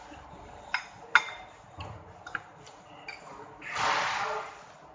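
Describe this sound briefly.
Dishes clinking at a meal table: scattered sharp clinks and taps of ceramic plates and glassware.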